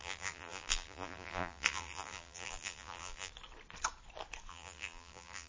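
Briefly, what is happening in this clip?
A person chewing mouthfuls of stir-fried seafood instant noodles with squid and greens, picked up close by a clip-on microphone: many small, irregular wet mouth clicks and smacks.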